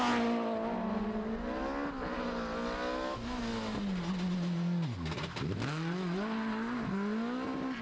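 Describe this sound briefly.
Rally car engines at full throttle, one car after another: a BMW E30 3 Series, a Porsche 911 and a Nissan 350Z. The engines rev up through the gears with a drop at each shift, and rev and fall again when the drivers lift for corners.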